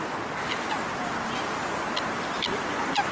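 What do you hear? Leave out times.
Geese, coots and a mute swan grazing at close range: irregular sharp clicks of bills plucking grass over a steady background hiss.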